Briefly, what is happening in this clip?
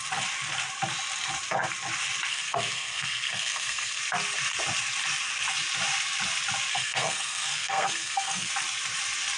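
Sliced cabbage, onion, carrot and zucchini sizzling in hot oil in a nonstick frying pan over high heat, a steady hiss, with irregular clacks and scrapes of a spatula tossing the vegetables against the pan.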